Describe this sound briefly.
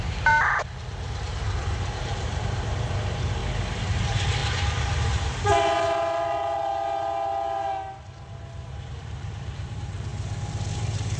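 Air horn of the lead GE AC4400CW locomotive sounding the grade-crossing signal: two long blasts, a short one and a long one. Under it runs the low rumble of the diesel locomotives pulling a freight train up a grade as they approach.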